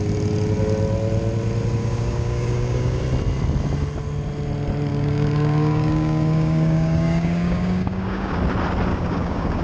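Sport motorcycle engine running under power through curves, its pitch climbing slowly. The pitch steps up about three seconds in and drops about eight seconds in, and a rush of wind noise comes up near the end.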